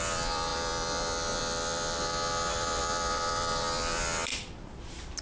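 Electric hair clipper running with a faint, steady hum, then switched off with a click near the end.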